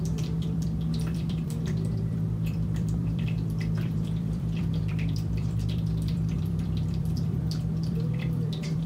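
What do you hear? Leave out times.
Two budgerigars in a wire cage making scattered faint clicks and ticks as they shift on their perches, over a steady low hum.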